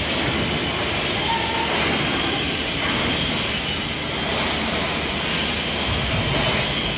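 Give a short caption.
Steady mechanical running noise from machinery, even in loudness throughout, with a faint high whine over a dense rushing noise.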